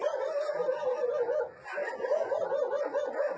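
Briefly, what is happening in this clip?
Dogs barking and yipping.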